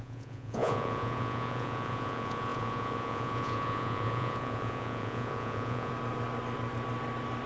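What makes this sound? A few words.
metal lathe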